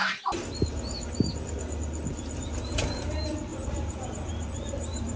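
Small birds giving short, repeated chirps over a steady low rumble, with a single sharp click about two and a half seconds in.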